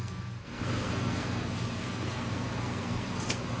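Steady low mechanical hum of workshop background. From under a second in, a steady hiss joins it, with one brief click near the end.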